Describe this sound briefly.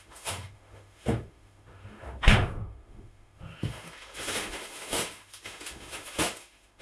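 Plastic bags being handled: irregular rustling and crinkling as bread slices are packed into a clear plastic bag, with a few sharper knocks on the counter.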